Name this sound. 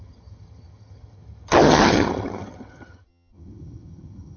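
shotgun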